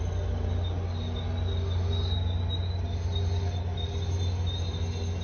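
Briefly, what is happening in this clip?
NJ Transit passenger coaches rolling past along a platform: a steady low rumble with a thin, high wheel squeal that comes and goes.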